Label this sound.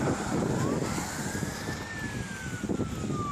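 ambulance siren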